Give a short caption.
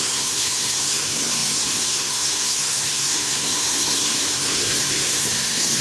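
Compressed-air paint spray gun with a suction-feed cup hissing steadily as it sprays paint on a door.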